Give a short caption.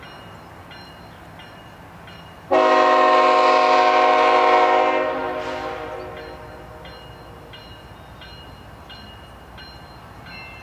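CN freight train's lead GE ET44AC diesel locomotive approaching slowly with a steady low engine rumble.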